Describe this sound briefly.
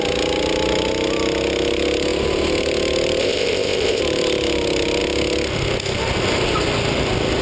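Go-kart engine running hard.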